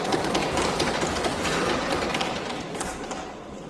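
Members of the house thumping their desks in welcome, a dense rattle of many knocks that thins out and fades near the end.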